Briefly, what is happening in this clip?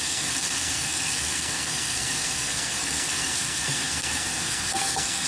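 Ground meat, onion and tomatoes sizzling in a pot as a wooden spatula stirs and scrapes through them. Sharp knocks of the spatula against the pot come in bunches over a steady frying hiss.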